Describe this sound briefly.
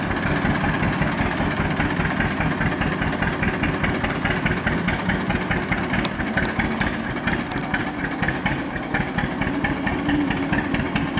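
John Deere Model D's two-cylinder engine running. It starts as a steady low hum.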